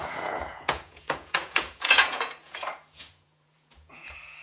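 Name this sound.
clicks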